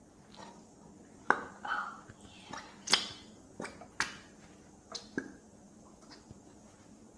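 A plastic squeeze bottle of Elmer's blue glitter glue squeezed upside down, giving irregular short pops, squelches and plastic clicks as the thick glue is forced slowly out of the nozzle.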